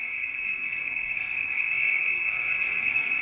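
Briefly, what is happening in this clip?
Crickets trilling in one steady, high chirr, fading in gradually from silence.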